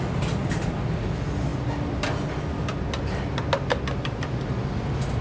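Steady low rumble of commercial kitchen equipment running, with a few light clicks and knocks of utensils; one sharper knock comes a little under three and a half seconds in.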